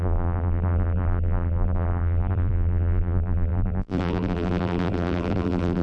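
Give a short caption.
Yamaha sport bike ridden at highway speed: heavy wind rushing over the microphone, with the engine holding a steady hum underneath.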